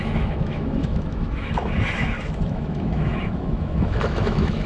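Wind buffeting the microphone and choppy water lapping around a small open boat, with a few short, sharp splashing sounds near the end.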